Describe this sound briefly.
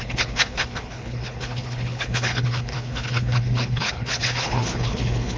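Graphite pencil scratching across watercolor paper in short, irregular sketching strokes, over a steady low hum.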